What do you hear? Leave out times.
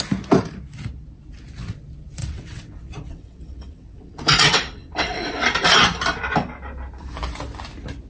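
Household clatter from a kitchen drawer: metal cutlery and utensils clinking and rattling as they are handled, mixed with knocks of the drawer. It comes as a string of separate clinks and knocks, a few ringing briefly.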